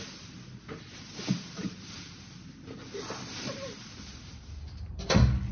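Thin plastic drop sheeting rustling and crinkling as it is hung and pressed onto painter's tape along a bus ceiling rail, with a few small handling clicks. Just past five seconds in comes a single loud thump.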